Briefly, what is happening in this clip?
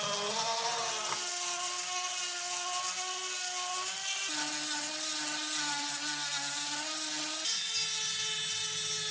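Dremel rotary tool running a sanding drum on its flex shaft, grinding the edge of a hole in a cast-iron plate.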